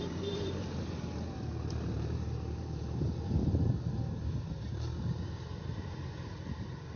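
Massey Ferguson 5710 tractor's diesel engine running steadily under load as it pulls a 28-disc intermediate disc harrow through the soil, with a brief louder rush of noise about three and a half seconds in.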